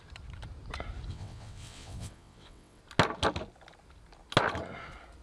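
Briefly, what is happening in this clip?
Sig MCX Spear LT 5.56 rifle's action being worked by hand: a series of sharp metal clacks.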